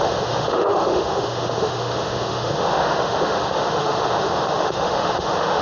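Steady hiss of an old optical film soundtrack with a low hum that stops about two and a half seconds in, and one short noise about half a second in.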